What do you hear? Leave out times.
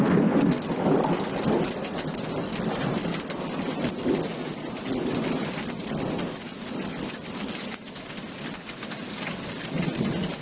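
Thunderstorm: steady rain hissing down.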